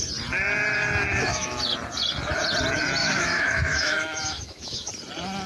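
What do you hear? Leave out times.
Sheep bleating, several long calls one after another, each with a wavering pitch.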